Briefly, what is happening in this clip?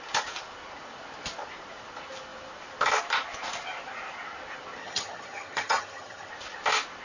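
Small metal parts and hand tools clicking and clattering on a workbench as nuts, washers and guide rails are fitted into an airgun's body. Sharp knocks come at uneven intervals.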